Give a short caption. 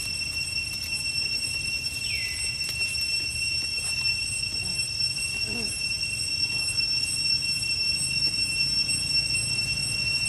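Steady high-pitched insect drone, one unbroken tone with its overtones, over a low rumble. A few short high calls fall in pitch.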